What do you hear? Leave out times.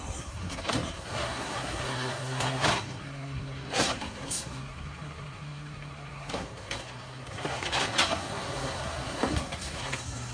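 Peterbilt 320 side-loading garbage truck with a compressed-natural-gas engine running steadily, with repeated sharp air hisses and bangs as it works the carts along the curb.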